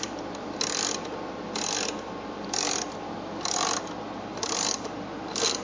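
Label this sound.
ratchet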